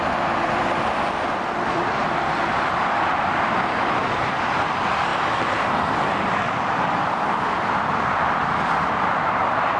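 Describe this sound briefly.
Motorway traffic: articulated lorries and cars driving past, a steady rush of tyre noise with the hum of diesel engines.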